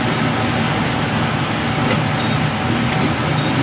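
Steady low hum of an idling semi-truck diesel engine, with a few light clicks as the fuel nozzle is handled at the truck's tank.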